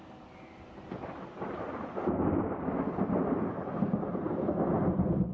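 Loud rushing of fast river water in a rocky gorge. It swells about one and a half seconds in and cuts off abruptly near the end.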